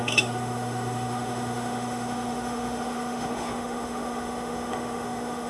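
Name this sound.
drill press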